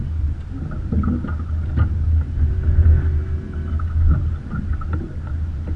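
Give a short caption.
Steady low rumble of wind and water on a GoPro's microphone aboard a sailing yacht under way under sail, with scattered light clicks and faint, indistinct voices.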